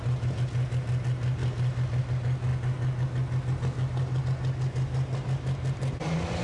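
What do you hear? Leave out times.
Pro Stock pulling tractor's diesel engine running at a steady, pulsing high idle.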